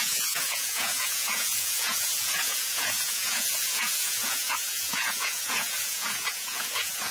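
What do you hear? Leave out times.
Chili and garlic paste frying in oil in a large steel wok.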